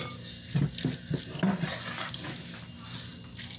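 Wooden spoon stirring raw ground beef into a wet marinade in a metal pan: wet squelching with a few sharp knocks of the spoon, the loudest about one and a half seconds in, then quieter stirring.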